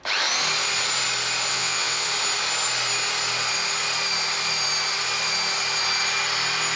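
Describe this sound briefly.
Electric drill spinning a wire cup brush against a washing machine's sheet-steel frame, scouring off rust.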